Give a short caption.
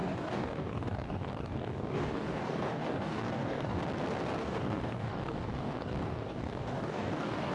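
Freefall wind rushing over the camera microphone, a loud, steady rush of air with no voices.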